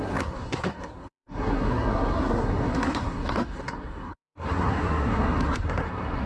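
Skateboard wheels rolling on concrete, with several sharp snaps of the tail popping and the board landing from flip tricks. The sound drops out twice, briefly, between clips.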